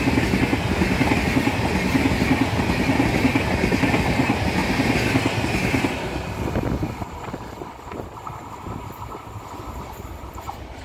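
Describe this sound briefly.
Passenger coaches of a diesel-hauled express train running past at speed, a loud steady rumble and clatter of wheels on the rails.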